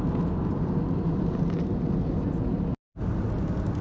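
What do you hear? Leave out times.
Steady cabin noise of a jet airliner in flight: the even, low rumble of engines and rushing air heard from a window seat.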